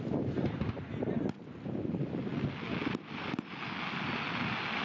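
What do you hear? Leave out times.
Aerial fireworks shells bursting in sharp bangs, four in all, over a constant low rumble. Between the third and fourth bang there is a stretch of hissing noise.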